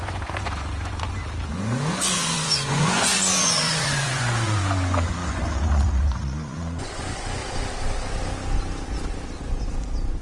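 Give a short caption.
Mitsubishi Lancer Evolution VIII's turbocharged 4G63 four-cylinder engine revving as the car drives.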